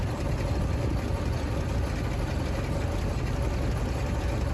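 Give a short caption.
1924 Ford Model T's four-cylinder engine running as the car is driven, a steady low rumble heard from the driver's seat.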